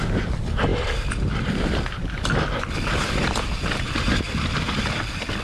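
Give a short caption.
Mountain bike riding over rocky dirt singletrack: tyres rolling and skittering over dirt and rock, with the bike knocking and rattling over bumps and wind buffeting the camera microphone.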